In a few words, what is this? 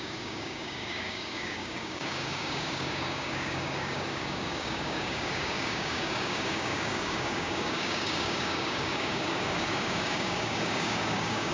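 jet engine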